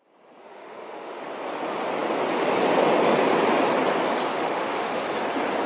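Sea surf on a shore: a steady wash of waves that fades in over about three seconds, then holds steady.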